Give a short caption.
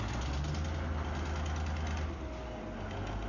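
Diesel shunting locomotive running with a steady low drone.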